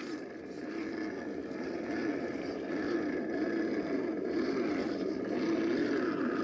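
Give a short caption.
Electric motors and gear trains of radio-controlled scale crawler trucks whining as they climb over rough dirt, the pitch rising and falling with the throttle, with a few brief clatters.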